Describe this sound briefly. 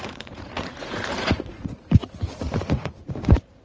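Plastic zip-top bag of Lego pieces crinkling as it is handled and packed into a backpack.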